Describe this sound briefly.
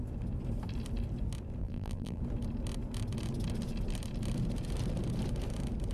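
Inside a Jeep driving on a gravel road: a steady low engine and road rumble, with tyres crackling over loose gravel and interior rattles throughout.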